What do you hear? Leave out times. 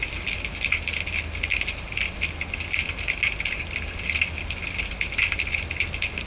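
Underwater ambience picked up by a GoPro camera beneath the sea: a steady crackling with many scattered sharp clicks over a low rumble.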